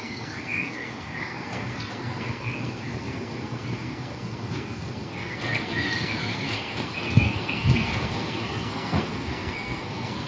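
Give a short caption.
Birds chirping in short scattered calls over a steady low hum of distant outdoor background noise.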